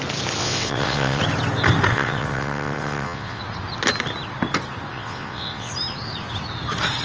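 Knocks and thuds from a bass boat on its trailer as someone pulls its fabric cover off and climbs aboard: one sharp knock about two seconds in and two more around four and five seconds in, with birds chirping.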